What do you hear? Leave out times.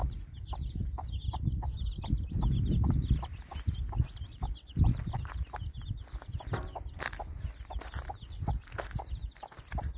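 Chickens clucking.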